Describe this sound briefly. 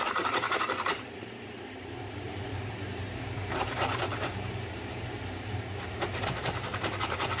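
Fresh turmeric root grated on a metal hand grater.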